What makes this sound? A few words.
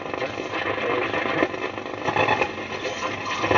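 radio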